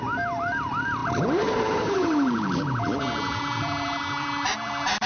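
Several fire engine sirens sounding together: a fast yelp rising and falling several times a second, then a long falling wail about a second in. From about halfway through a steady blare takes over, broken into short blasts near the end.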